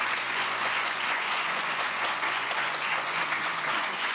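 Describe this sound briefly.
Audience applauding.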